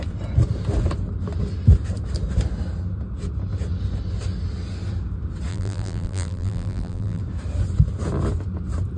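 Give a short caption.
Scraping and rubbing with light knocks as a hand handles a PVC discharge pipe and the sump pit lid.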